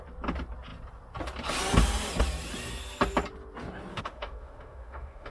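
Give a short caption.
Cordless screwdriver running in short bursts on a bolt.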